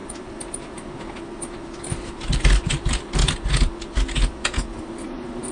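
Typing on a computer keyboard: a few scattered key clicks, then a quick run of keystrokes starting about one and a half seconds in and lasting about three seconds.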